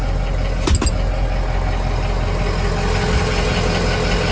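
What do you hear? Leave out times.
Ford 6.0 L Power Stroke V8 turbo-diesel idling steadily, with a few sharp knocks and rustles scattered through it.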